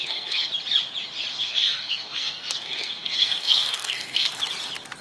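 A flock of wild birds chirping and calling over one another, many short overlapping calls, thinning a little near the end.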